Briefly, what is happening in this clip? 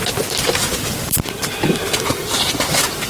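Scattered light clicks and knocks.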